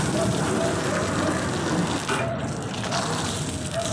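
Water from a hose pipe spraying onto a car's body panels and splashing onto the wet paving, a steady hiss that briefly drops off about halfway through.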